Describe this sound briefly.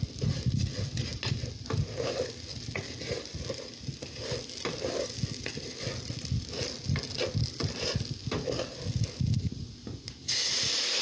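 Uncooked rice grains rattling into a pot.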